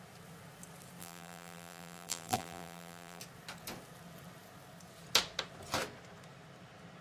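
A 24 cm deep frying pan and a plastic spatula knocking and clattering as an omelette is turned: several sharp knocks in small clusters, the loudest about three-quarters of the way through. Underneath runs a steady faint hiss of the egg frying over the gas flame.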